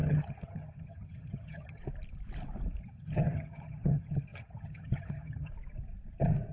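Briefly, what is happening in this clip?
Water sloshing and gurgling around an underwater camera near the surface, over a steady low rumble, with a series of sudden knocks through the first two-thirds.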